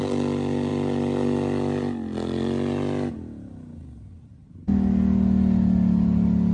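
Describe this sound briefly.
Polaris Sportsman 850 ATV's twin-cylinder engine held at high revs as it ploughs through a deep mud hole, the pitch sagging slowly as it bogs down.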